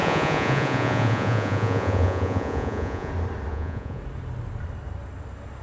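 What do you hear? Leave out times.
BMW M2 Competition's twin-turbo straight-six, fitted with Active Autowerke mid-pipes, free-revved at a standstill with the exhaust valves closed.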